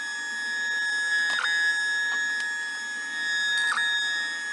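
Shapeoko Pro XXL CNC router's stepper motors whining at a steady pitch as the gantry is jogged across the table, with a brief dip in pitch twice.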